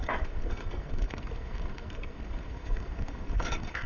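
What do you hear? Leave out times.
Rustling and scattered small clicks and knocks of a cat's collar camera rubbing and moving against the cat.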